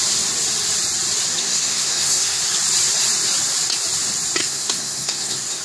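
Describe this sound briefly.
Hot oil sizzling steadily in an iron karahi as battered pieces deep-fry, with a few small pops.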